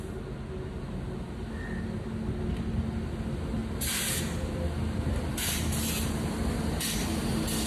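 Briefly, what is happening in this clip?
Electric freight locomotive moving slowly past close by, its steady hum growing louder as it comes nearer, with several short hisses of air.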